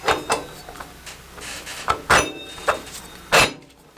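Sharp metal knocks and clinks as a cloth buffing wheel's metal hub is fitted onto the converted drum sander's shaft against the flange. There are about half a dozen, the loudest a little over two seconds in and about three and a half seconds in.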